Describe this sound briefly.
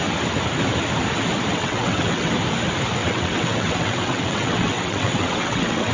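Waterfall pouring into a plunge pool: a steady, unbroken rush of falling water.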